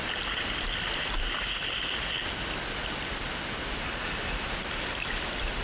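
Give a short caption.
Shallow creek water running over gravel, with wind rumbling on the microphone.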